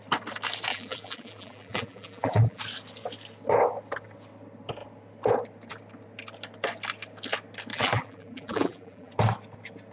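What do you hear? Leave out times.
Trading card packs and cards being handled: irregular crinkles, rustles and light taps of wrappers and cards.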